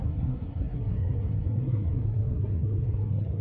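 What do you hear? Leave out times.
Boat engine running steadily under way: a constant low rumble with a hiss over it.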